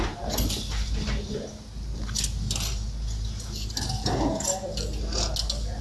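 Plastic clothes hangers clicking and sliding along a metal clothes rail as trousers are pushed aside one by one, with a few sharp clacks, over a low steady hum.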